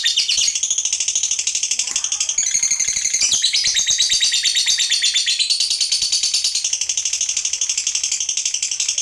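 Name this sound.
lovebird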